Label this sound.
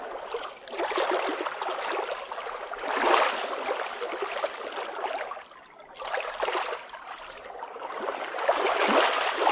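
sea waves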